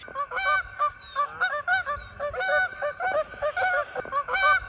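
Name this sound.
goose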